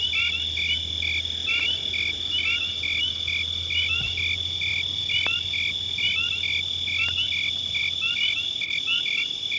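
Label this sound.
cricket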